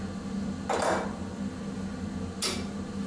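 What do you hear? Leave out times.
A steel block set down on the T-slotted cast-iron table of a milling machine.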